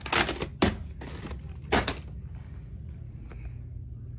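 A few sharp plastic clicks and knocks from a VHS clamshell case being handled, the loudest about a second in, followed by faint rustling.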